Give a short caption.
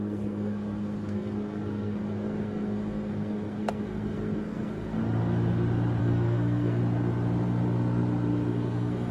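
Motorboat engine running steadily, its speed shifting up and down a few times.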